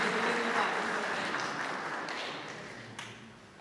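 Audience applauding in a large hall, the clapping dying away over a few seconds.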